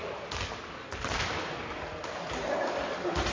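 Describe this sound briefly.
A football tennis (nohejbal) rally in a large sports hall. The ball is struck by players' feet and bounces off the wooden floor, making about a dozen sharp knocks at irregular intervals, each one echoing through the hall. Players give brief shouts along with them.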